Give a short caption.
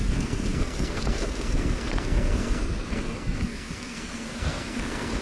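Wind rushing over the microphone and mountain bike tyres rolling over a dirt trail, with occasional clatters from the bike over bumps.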